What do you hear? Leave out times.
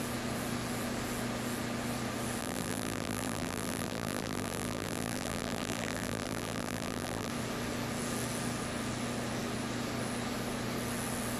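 Cordless pet clippers running with a steady hum as they shave tightly matted fur close to a Persian cat's skin.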